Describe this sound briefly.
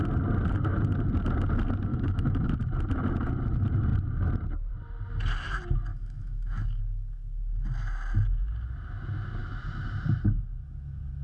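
Snowplow blade plowing a snowy road: snow rushing along the moldboard and the cutting edge scraping the pavement, a dense crackling rattle over a steady low drone.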